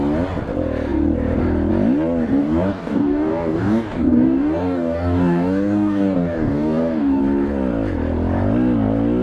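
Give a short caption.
KTM EXC 250 TPI two-stroke single-cylinder dirt bike engine under riding load.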